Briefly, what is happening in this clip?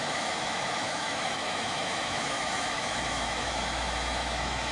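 BaByliss hair dryer running steadily, blowing hot air over wet watercolour paper to dry the paint.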